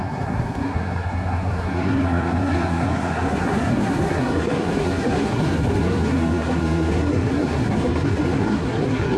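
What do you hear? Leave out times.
EMD GT26CU-2 (DE11A) diesel-electric locomotive with its V16 two-stroke diesel running as it approaches and passes, its drone growing steadily louder.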